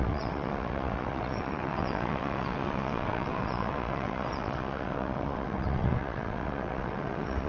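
Steady distant rumble of an approaching Shinkansen train mixed with city background, with scattered short high bird chirps. Wind buffets the microphone at the start and briefly about five and a half seconds in.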